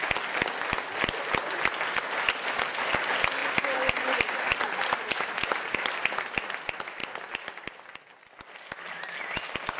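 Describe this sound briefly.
Audience applauding steadily with dense clapping.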